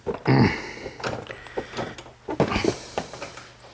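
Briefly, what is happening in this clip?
A few short handling noises in a small workshop.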